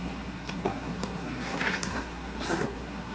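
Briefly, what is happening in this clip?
A person eating a spoonful of siraegi-guk (radish-greens soup) and chewing: soft, irregular mouth and chewing sounds with a few short clicks spread through.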